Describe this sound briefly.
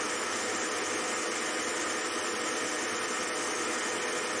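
Metal lathe running steadily while a tool on the angled top slide turns a taper on a center held in the spindle.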